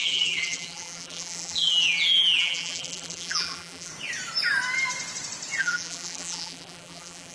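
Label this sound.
bird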